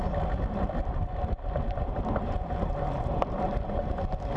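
Wind buffeting a camera mounted on a moving child's bicycle, mixed with the rumble and rattle of the bike rolling, with a few small knocks; it cuts off suddenly near the end.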